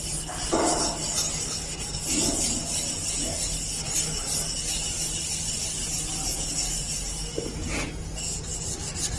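Steel chisel back being rubbed flat on a wet 300-grit sharpening stone: a gritty scraping rub that settles into quick, regular back-and-forth strokes from about seven and a half seconds in.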